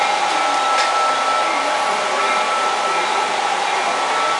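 Steady whirring of H0 model trains running on the layout's track, with a faint steady hum and one short click about a second in.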